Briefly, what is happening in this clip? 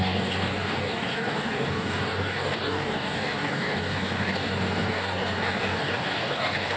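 Kubota rice combine harvester running at a steady speed as it cuts standing rice. Its diesel engine gives a continuous low drone, with a dense mechanical rattle from the machine over it.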